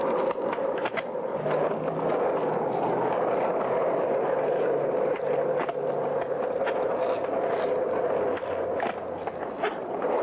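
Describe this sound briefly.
Skateboard wheels rolling steadily on asphalt, with sharp clacks of the board scattered through it as freestyle tricks are done.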